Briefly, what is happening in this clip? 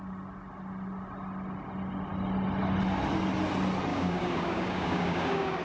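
ScotRail Class 170 Turbostar diesel multiple unit passing.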